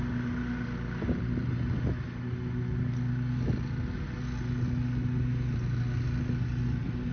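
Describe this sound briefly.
Zero-turn riding mower's engine running steadily under mowing load, its hum growing louder and softer several times as the mower passes back and forth across the lawn.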